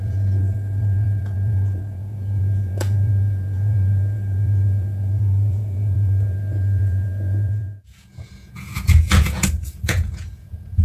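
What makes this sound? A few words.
knife cutting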